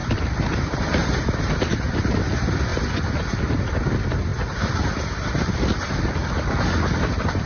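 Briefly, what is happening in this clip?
Passenger train running at speed, heard from the side of a coach: a steady rumble of wheels on rail mixed with wind on the microphone.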